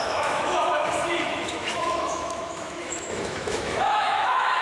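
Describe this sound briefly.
Futsal game sound in a large sports hall: players' shouts and calls, reverberant and not clear enough to make out, with the ball being kicked and struck on the court and many short, high-pitched shoe squeaks on the hard floor.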